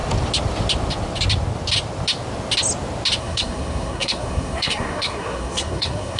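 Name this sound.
bird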